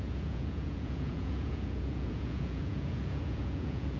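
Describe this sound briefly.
Ferry under way at steady speed: its engines give a low, steady rumble, mixed with the rush of the churning wake and wind.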